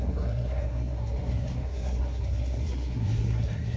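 Steady low rumble of a boat engine running, with a few short gull calls over it, one near the start and one near the end.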